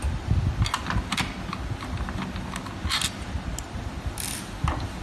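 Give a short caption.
Irregular light clicks and taps of hard plastic as a toy RC controller's casing is handled and taken apart, with small screws set down on a wooden tabletop.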